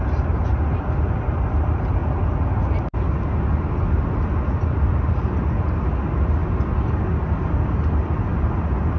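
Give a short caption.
Steady in-flight cabin noise of an Airbus A330: a deep, even rumble of engines and airflow heard from inside the cabin.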